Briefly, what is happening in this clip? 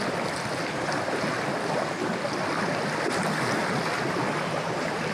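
Steady wash of small lake waves lapping against the shore.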